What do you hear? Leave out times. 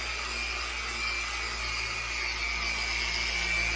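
Electric polisher with an orange foam cutting pad running steadily with a constant high whine, buffing polishing compound into the painted surface of a model-glider wing.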